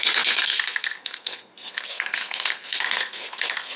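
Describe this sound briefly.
Aerosol can of high-heat spray paint hissing in several bursts.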